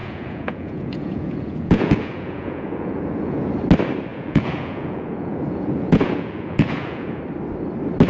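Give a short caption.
Heavyweight Ariel Gold 500-gram 16-shot firework cake firing.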